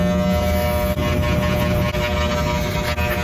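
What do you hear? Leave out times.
Wahl electric hair clippers buzzing steadily as they are run along the neck, cutting beard hair.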